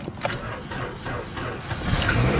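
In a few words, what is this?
car engine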